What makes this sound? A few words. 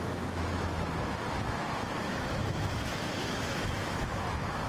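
truck traffic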